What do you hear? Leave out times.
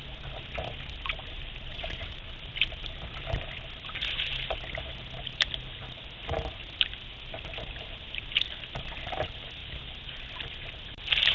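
Kayak paddle strokes in calm water: irregular splashes and drips as the blades dip and lift, over a low rumble.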